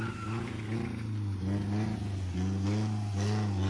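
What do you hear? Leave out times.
Car engine revving under load while a stuck SUV is towed out of soft sand; its pitch rises and falls.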